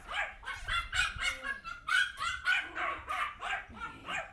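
Young Yorkshire terrier barking over and over, about three to four short, high-pitched barks a second without a break, aimed at a treat held above it.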